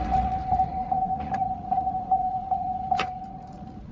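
A car's dashboard warning chime dinging over and over, about two and a half dings a second, each ding fading before the next. A sharp click comes about three seconds in, and the chime stops soon after.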